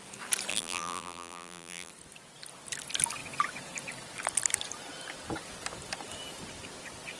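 Small splashes and drips of water with scattered short clicks, over a quiet outdoor background with a few faint bird chirps.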